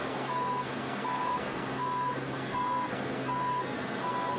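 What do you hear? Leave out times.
Diesel engine of a low loader's heavy prime mover running.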